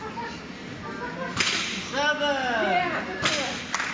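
Two sharp cracks about two seconds apart. Between them, a high, excited voice gives a few rising-and-falling calls.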